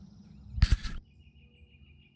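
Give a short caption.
Outdoor woodland ambience.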